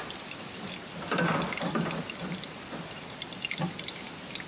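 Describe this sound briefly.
Brake fluid gravity-draining from the cracked-open bleeder screw of a clutch master cylinder into a metal pan.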